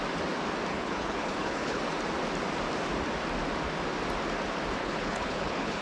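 Steady, even rushing noise of rain falling and a river running over rocky rapids.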